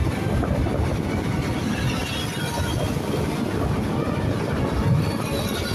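Steady rush of wind and road noise from riding a motorbike at speed.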